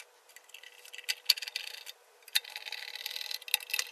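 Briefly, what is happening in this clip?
Light metallic clicks, scrapes and knocks as a microwave oven's magnetron is handled and fitted back into the oven's sheet-metal housing.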